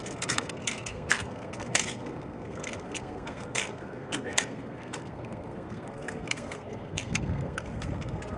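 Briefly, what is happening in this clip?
Irregular sharp metallic clicks and clacks of 7.62 mm automatic rifles being handled by several soldiers at once: parts being fitted and actions worked as the weapons are put back together in a blindfolded drill.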